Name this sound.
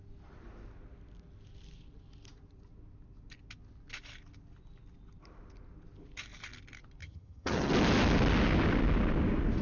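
air release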